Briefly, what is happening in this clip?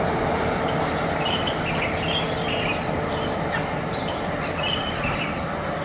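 Kubota DR120 rice combine harvester running as it cuts ripe rice, a steady mechanical drone that fades as the machine draws away.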